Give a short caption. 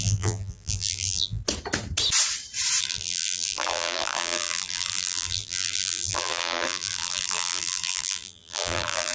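Hands rubbing, raking and crumbling fine dry powdery grit in a plastic tub, giving a rough, gritty hiss that swells and fades with each stroke.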